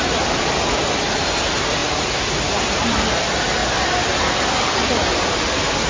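Steady, even rushing of falling water from a large indoor waterfall, with faint voices now and then.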